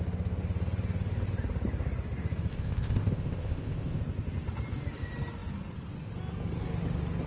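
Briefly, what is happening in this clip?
Golf cart driving along a street.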